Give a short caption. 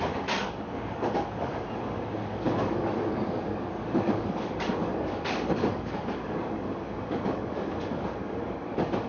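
Running noise inside a JR East 209 series electric train car at speed.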